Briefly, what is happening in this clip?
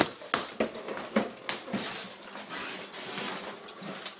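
A pug moving about on a wooden floor, with a string of irregular sharp clicks.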